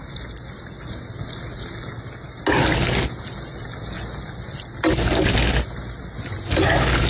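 Chicken pieces deep-frying in a pan of hot oil: a steady sizzle, with three short louder spells a couple of seconds apart.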